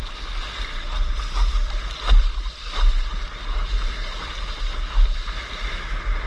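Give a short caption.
Wind buffeting the microphone in gusts with a low rumble, over the continuous hiss and slap of water spraying off a windsurf board's nose as it sails through choppy sea.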